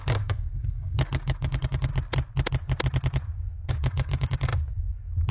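Paintball markers firing rapid strings of shots, several a second, in bursts with short pauses, over a steady low rumble.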